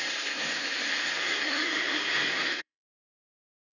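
Electric mixer grinder with a stainless steel jar running steadily; the sound cuts off suddenly about three seconds in.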